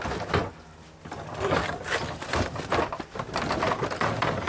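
Knocks, clunks and rattling as an Evolution sliding mitre saw is shoved and handled on its wooden stand, with one sharp knock about half a second in and several more after.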